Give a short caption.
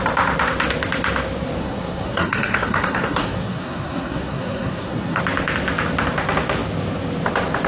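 Chalk tapping rapidly against a blackboard in four quick runs of taps, dotting out dashed lines.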